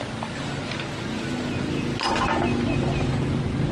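Cooked clam shells clinking and clattering as they are handled and pried apart, with one quick cluster of clicks about two seconds in and a few light ticks around it.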